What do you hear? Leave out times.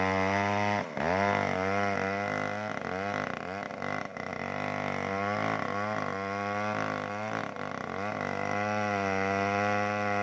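Large 070-type two-stroke chainsaw, an assembled clone, running at high revs while cutting into a sengon trunk.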